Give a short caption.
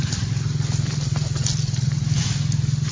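A steady low drone like a motor running, with scattered light crackles of dry leaves being rustled.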